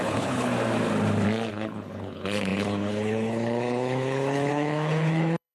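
Opel Kadett rally car's engine revving hard through a bend: the revs climb, ease off for a moment about one and a half seconds in, then the car pulls hard with the pitch rising steadily until the sound cuts off abruptly near the end.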